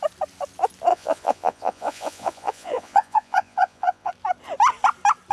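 Springer spaniel yipping excitedly while digging at a hole, short high yips in a steady run of about five a second, a little higher-pitched in the second half.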